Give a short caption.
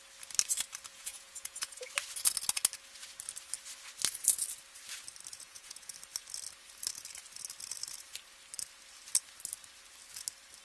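An LCD monitor being reassembled by hand.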